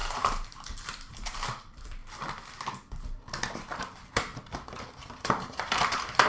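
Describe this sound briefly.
Plastic trading-card pack wrappers being torn open and crinkled in repeated bursts, as packs are opened and their cards handled.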